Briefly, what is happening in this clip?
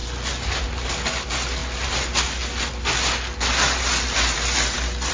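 Plastic thermal hair cap crinkling and rustling as it is handled and pulled on over the hair.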